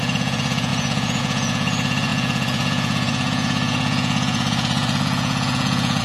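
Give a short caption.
Engine of a small motorised tipping dumper carrying a full load, a steady low drone that grows gradually louder as the machine approaches.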